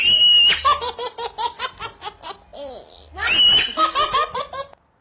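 A person laughing hard in two bouts of rapid, high-pitched ha-ha-ha pulses that cut off abruptly shortly before the end.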